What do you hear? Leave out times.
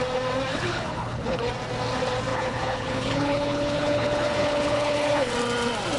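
The brushless electric motor of a Pro Boat Shockwave 26 RC speedboat running at speed with a steady high whine.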